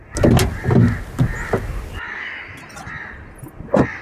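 Car rear door and a woman getting into the back seat: a couple of short knocks in the first second, rustling as she settles, then the door shutting with a sharp click right at the end.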